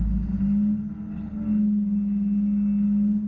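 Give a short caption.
Cat 330 hydraulic excavator's diesel engine running under hydraulic load as the bucket curls and the boom lifts, its note rising and falling as the load changes.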